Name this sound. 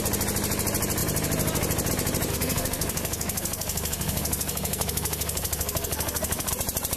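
diesel generator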